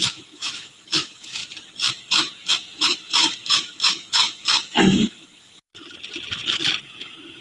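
Knife sawing through the crispy breaded crust of a fried chicken nugget, a sharp crunch on each stroke about three times a second. A dull knock comes about five seconds in, followed by more crackling with one loud crunch before the sound stops suddenly.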